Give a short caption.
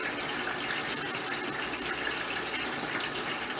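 Brastemp BWK15 top-load washing machine filling its tub with water for the rinse.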